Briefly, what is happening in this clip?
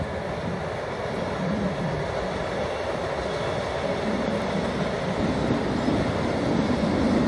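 A long freight train of boxcars hauled by two electric locomotives rolling past, its wheels running on the rails.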